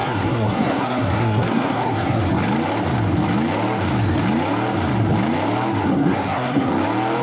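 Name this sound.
truck engine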